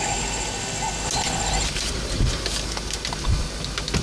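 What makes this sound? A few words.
clicks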